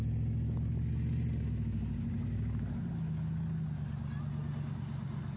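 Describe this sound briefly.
Pickup truck engines running under load and revving up and down as a stuck truck is pulled out of mud on a tow strap, the pitch rising and falling in long swells.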